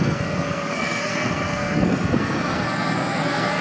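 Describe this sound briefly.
IVECO dump truck running closer on a sand track, growing steadily louder with its engine pitch slowly rising.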